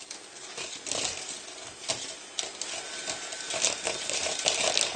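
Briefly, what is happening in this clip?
Electric hand mixer running, its whisk beaters whipping egg yolk and icing sugar smooth in a bowl, with the beaters knocking against the bowl.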